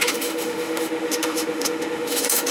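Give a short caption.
Metal clicks and clinks of hand work as a bushing and bolt are fitted to an early Ford Bronco's steel front floor brace.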